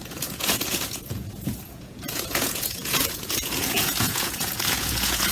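Clear plastic bag crinkling and crackling irregularly as small tools are packed back into it, with a short lull before the middle and one sharper click a little past the middle.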